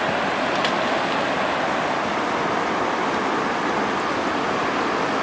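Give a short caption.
Steady rush of river water running over rocky shallows.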